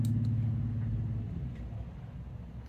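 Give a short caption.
Carbon-fiber-handled balisong being handled.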